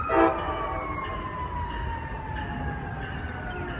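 An emergency-vehicle siren wailing, its tones slowly sliding down in pitch. A short, loud pitched blast cuts through about half a second in.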